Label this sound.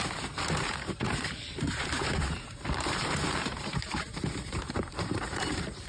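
paper rustling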